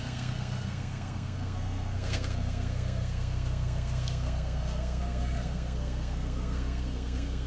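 Steady low hum of an engine running, with two faint clicks about two and four seconds in.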